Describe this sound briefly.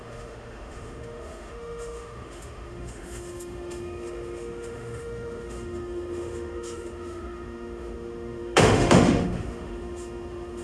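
Steady background hum.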